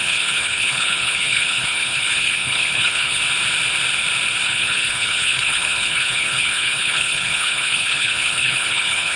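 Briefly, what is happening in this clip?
HH-60 Pave Hawk helicopter in low-level flight, heard from a camera mounted outside the airframe: a steady, unbroken rush of engine and airflow noise with a faint steady tone in it.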